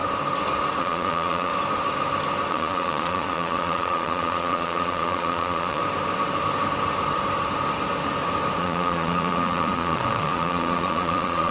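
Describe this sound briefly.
Steady mechanical hum with a constant high whine over it, unchanging throughout.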